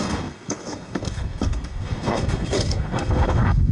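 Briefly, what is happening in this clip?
Light metal clinks and scrapes as bar offcuts and locking pliers are handled on a steel checker plate, a handful of scattered clinks over a low rumble.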